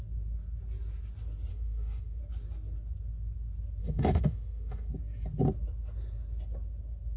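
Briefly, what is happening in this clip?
Plastic sink drain parts being handled: irregular clicks, knocks and rattles of the P-trap pipe, slip nut and seal.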